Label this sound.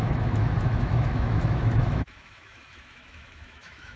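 jeep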